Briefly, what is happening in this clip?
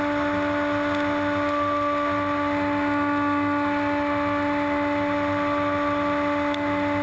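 HobbyKing Bixler RC plane's electric motor and pusher propeller running at steady throttle in flight, heard from a camera mounted on the plane.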